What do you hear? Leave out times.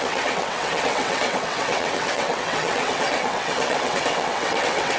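Patna Tejas Rajdhani Express passing at speed on the adjacent track: a steady rush of coaches with a fast, rhythmic clickety-clack of wheels over rail joints.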